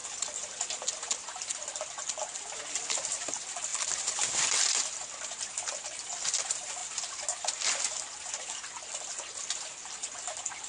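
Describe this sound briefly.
Green jay foraging on a seed-covered log: scattered sharp pecking taps.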